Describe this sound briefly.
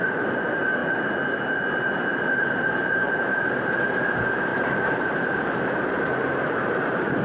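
R32 subway car running through a tunnel: a high howl that slowly falls in pitch as the train slows, over steady wheel-on-rail rumble.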